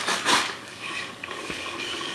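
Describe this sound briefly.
Drinking from a cup held close to the microphone.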